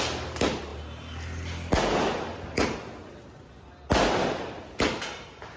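A 60-shot Vivaha Utsav sky-shot fireworks cake firing: about eight sharp bangs, roughly one a second at uneven spacing, each trailing off briefly.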